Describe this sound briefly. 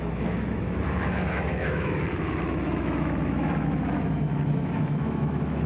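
Propeller-driven piston aircraft engines running together, a dense steady sound of several engines with their pitches slowly shifting.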